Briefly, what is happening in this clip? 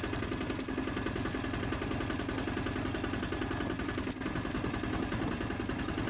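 Two-wheel walking tractor's single-cylinder diesel engine running steadily under way, with a rapid, even chugging beat at constant speed.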